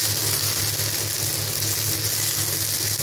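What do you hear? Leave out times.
Cooked rice with butter and green chillies sizzling as it is stir-fried in a nonstick pan, with the silicone spatula scraping and turning it through. A steady low hum sits underneath.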